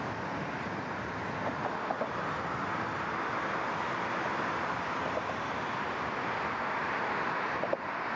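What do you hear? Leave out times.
Car driving at speed on a multi-lane road: steady tyre and road noise with surrounding traffic.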